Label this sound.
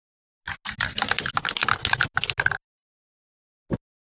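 spray can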